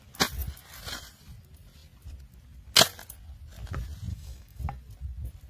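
Plastic bottle trap being handled: sharp crinkling cracks of the plastic three times, the loudest about three seconds in, over a low rumble.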